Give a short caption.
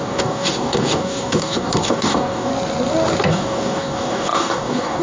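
Hands pressing and patting bread dough on a plastic cutting board to knock the air out, with scattered soft taps and slaps.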